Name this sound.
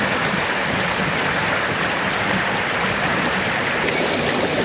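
stream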